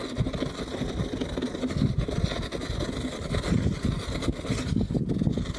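Wind rushing over an action camera's microphone, mixed with the tyre noise of a mountain bike rolling on asphalt: a steady, rough rush with no let-up.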